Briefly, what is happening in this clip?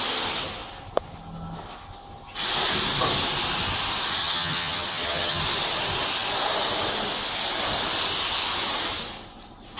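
Gravity-feed compressed-air spray gun hissing steadily as it sprays lacquer onto a wooden boat hull.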